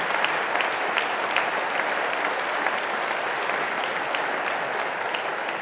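Large audience applauding: many hands clapping in a dense, steady patter that tapers slightly near the end.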